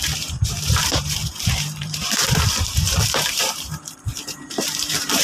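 Plastic bubble wrap around a parcel crinkling and crackling as the package is gripped and turned over by hand, in a run of irregular crackles.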